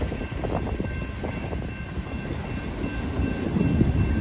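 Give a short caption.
Freight train's boxcars rolling past close by, steel wheels on rail giving a continuous rumble and clatter that swells and eases as the cars go by.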